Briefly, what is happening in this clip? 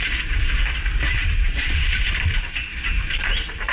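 Fireground noise heard through a helmet camera: a steady low rumble and hiss, broken by many short knocks and clicks as gear and the wooden fence gate are handled.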